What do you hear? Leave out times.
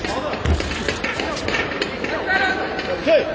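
Judoka's feet thudding and shuffling on tatami mats during a grappling exchange, with repeated short thumps, over crowd voices and coaches' shouts.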